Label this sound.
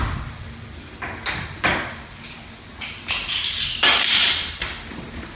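door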